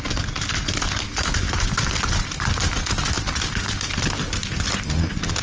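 Dairy cows' hooves walking and trotting on a muddy farm lane: a run of irregular clops and clicks, loudest around the middle as a cow trots close by.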